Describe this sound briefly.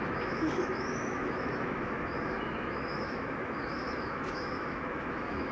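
A steady rushing background noise.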